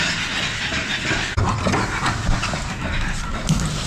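Two pugs on leashes panting as they are walked along a tiled corridor, with footsteps and a few sharp knocks, the loudest near the end.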